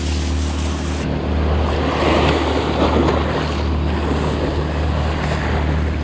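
Sea waves washing and breaking against shore rocks, swelling louder about two to three seconds in, over a steady rumble of wind on the microphone.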